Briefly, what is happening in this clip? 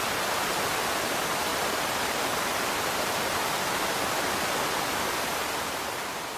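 Waterfall.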